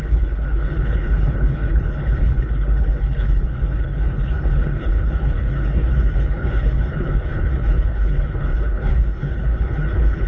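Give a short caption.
Wind buffeting the microphone of a handlebar-mounted action camera on a moving bicycle: a loud, steady, deep rumble.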